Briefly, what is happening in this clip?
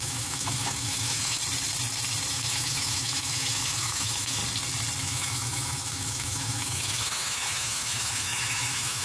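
Block of beef round searing in olive oil in a frying pan.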